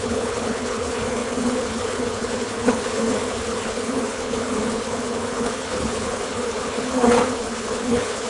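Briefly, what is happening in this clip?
A honey bee swarm leaving its hive: the steady, dense buzz of thousands of bees in flight.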